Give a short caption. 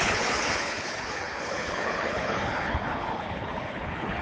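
Boeing 737 MAX 8 airliner on final approach passing low overhead: the rush and whine of its CFM LEAP-1B turbofans at approach power.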